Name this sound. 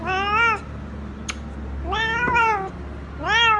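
cat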